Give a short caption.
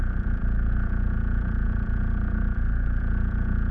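Polaris Edge XC SP snowmobile's two-stroke twin, big-bored to 860cc with an SLP single exhaust, running at a steady speed.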